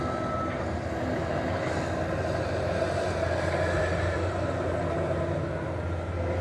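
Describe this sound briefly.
Steady low drone of an excavator's diesel engine running.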